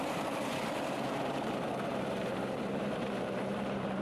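Helicopter running steadily: a continuous turbine tone with a fast rotor flutter, loud and unchanging.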